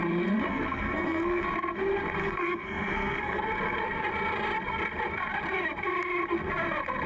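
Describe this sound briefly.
Traxxas Slash RC truck's motor, heard from on board, whining up and down in pitch again and again as the truck speeds up and slows through turns.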